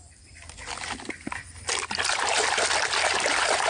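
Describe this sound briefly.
A brush scrubbing a plastic toy in a basin of muddy, soapy water, with sloshing and splashing.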